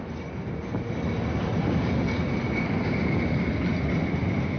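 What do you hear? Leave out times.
Tram running along the street: a steady rumble of wheels on rails with a thin high whine held through most of it.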